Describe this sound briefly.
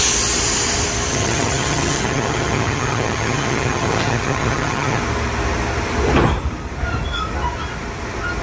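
Steady low rumble inside a JR 211 series electric commuter car halted at a station.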